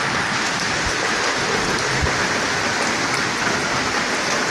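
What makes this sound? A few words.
rain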